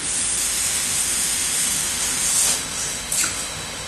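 A long, faint hiss as a pen-style e-cigarette is drawn on, with air pulled through its atomizer. Near the end come a couple of short, louder breathy puffs as the vapour is exhaled.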